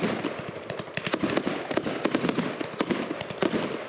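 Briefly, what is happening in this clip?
An 81-shot, 1,000-gram consumer fireworks cake firing.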